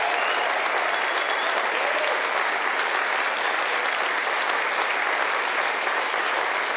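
Large audience in a hall applauding steadily, a dense even clatter of many hands clapping at once.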